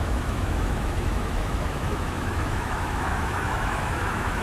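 Steady rushing outdoor city noise with a low rumble underneath, growing a little louder and brighter about three seconds in.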